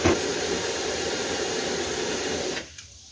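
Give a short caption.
Water running steadily from a kitchen tap, filling a basin with water and vinegar.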